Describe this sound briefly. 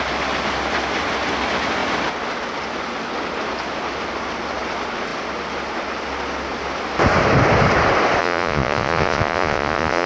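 Heavy rain pouring down steadily, in a few spliced stretches of differing loudness.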